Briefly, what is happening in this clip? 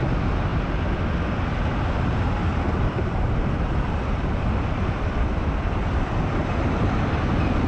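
Steady, loud rumble of wind and road traffic while riding a bike through city streets, with no breaks or distinct events.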